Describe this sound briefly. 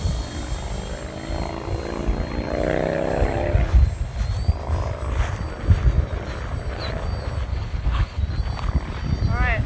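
An RC model airplane's motor running in flight, with a thin whine throughout.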